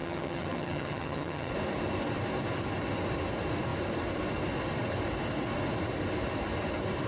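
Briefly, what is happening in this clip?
Car heater blower fan blowing air out of the vents: a steady, unchanging rush of air.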